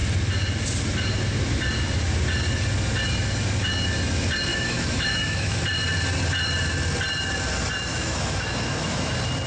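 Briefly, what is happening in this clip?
Amtrak P42DC diesel locomotive approaching and passing close by, its engine giving a heavy low drone and a bell ringing in quick repeated strokes.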